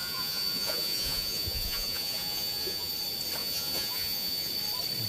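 Insects trilling steadily with one high, even tone, with faint ticks and one sharp click near the end.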